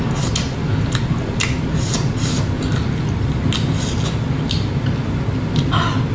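Cooked lobster torn apart by hand: scattered short cracks and crisp snaps of shell and meat pulling apart, over a steady low hum.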